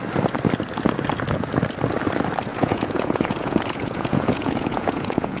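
Heavy rain falling on a canoe and the gear inside it, a dense steady patter with many sharp ticks from drops striking close to the microphone.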